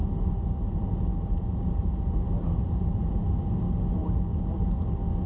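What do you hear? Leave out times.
Cabin noise of an Airbus A320-214 rolling along the runway after landing, heard from a window seat over the wing: a steady low rumble from its CFM56 engines and the wheels on the pavement.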